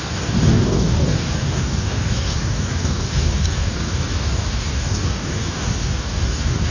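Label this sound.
thunderstorm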